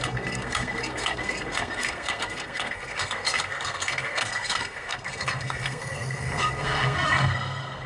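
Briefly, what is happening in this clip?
A machine running with a steady hum, overlaid by rapid, irregular mechanical clicks and rattles.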